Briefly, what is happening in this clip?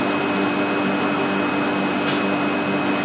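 Steady mechanical hum of aquarium pumps and filtration equipment, with a few faint clicks and knocks.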